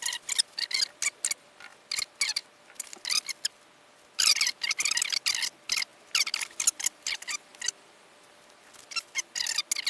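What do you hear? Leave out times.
Paintbrush stippling wet resin into chopped strand glass mat: irregular runs of short, crackly dabs with pauses between them.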